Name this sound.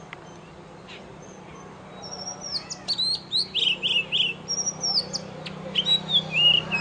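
magpie robin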